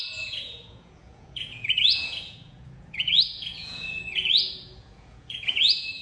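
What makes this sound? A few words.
songbird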